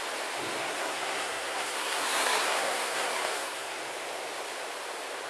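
Steady rush of wind and water off open lake water, swelling to its loudest about two seconds in and then easing back.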